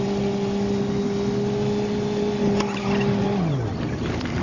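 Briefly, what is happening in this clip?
Shuttle van's engine running at a steady speed with a steady hum over road noise.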